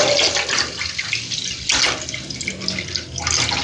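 Thinned yogurt and gram-flour mixture (lassi) pouring in a stream into a pot of cooked masala, splashing, with a couple of louder surges near the start and about one and a half seconds in.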